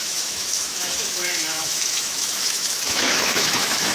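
Heavy rain pouring down onto a wet gravel yard and splashing into puddles, a steady hiss that swells louder about three seconds in.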